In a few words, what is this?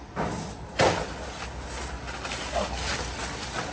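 rooster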